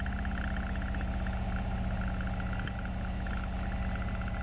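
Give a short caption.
Alon A2 Aircoupe's air-cooled four-cylinder engine and propeller running steadily in cruise, a loud even drone heard from inside the cockpit.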